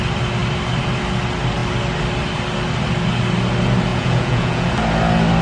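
Steady low rumbling background noise, like traffic or a fan running, with a single faint click about five seconds in.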